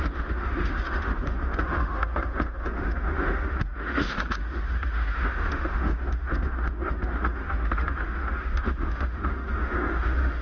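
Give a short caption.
Muffled rush of water and wind buffeting a surfboard-mounted GoPro in its waterproof housing, with a heavy low rumble and scattered sharp knocks and splashes.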